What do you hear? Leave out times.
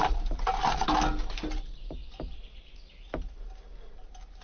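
Long-handled metal ash scoop scraping ash and embers out of a small steel wood stove's firebox and tipping them into a metal bucket.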